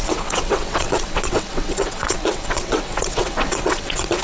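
Crunching and chewing a hard braided honey-wheat pretzel twist (Utz Honey Wheat Braided Twists): a run of short, crisp crunches, about four a second.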